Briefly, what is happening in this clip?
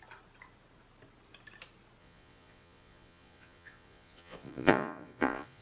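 Milk poured from a carton into a glass: faint drips and trickling.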